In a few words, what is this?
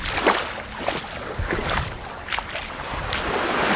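sea waves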